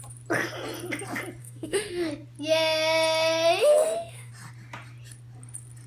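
A small child's voice: a few short breathy sounds, then one long held vocal note lasting over a second that bends upward at its end.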